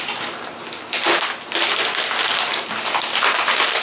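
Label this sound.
packing paper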